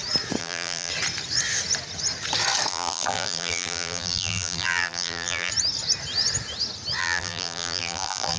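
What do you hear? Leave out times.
Many small birds chirping and calling throughout, with a few sharp scrapes and taps of a steel trowel on wet cement plaster.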